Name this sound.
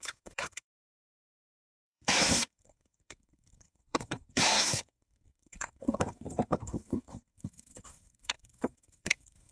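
cordless drill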